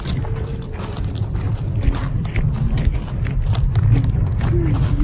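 Irregular crunching footsteps on gravel, over a low steady rumble of wind on the microphone.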